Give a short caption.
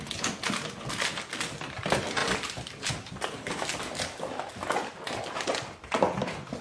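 Giant Schnauzer puppies playing.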